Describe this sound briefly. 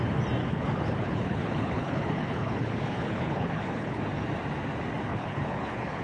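Four jet engines of a British Airways Boeing 747-400 at take-off power, climbing out overhead and away.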